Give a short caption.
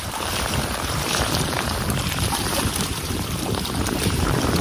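Small sea waves washing and splashing against concrete breakwater blocks, mixed with wind buffeting the microphone as a low, uneven rumble.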